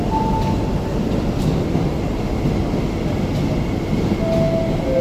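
MTR East Rail Line electric train running at the platform: a steady rumble and hum. A few clear steady tones sound briefly at the start and again near the end.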